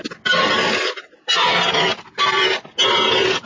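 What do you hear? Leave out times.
Metal cutting on stainless steel angle at a horizontal metal-cutting bandsaw.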